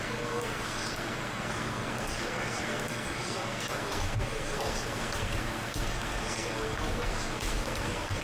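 Scattered faint clicks from a computer mouse and keyboard as names are pasted into a spreadsheet, a few sharper ones about halfway through and near the end, over a steady low hum.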